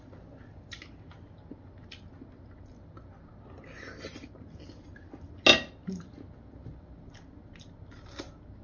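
Close chewing and crunching of food, with light clicks of a spoon and chopsticks on a plate. A single sharp clack a little past halfway is the loudest sound.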